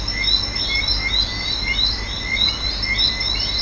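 Outdoor nature ambience of chirping animal calls, short chirps repeating about three times a second over a steady high-pitched trill and a low rumble.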